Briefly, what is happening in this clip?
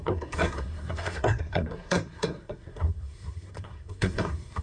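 Irregular metallic clicks, knocks and scrapes as a steel shift rod is worked by hand and pliers through a Volkswagen Beetle's central tunnel and its new shift bushing, with a few sharper knocks spread through.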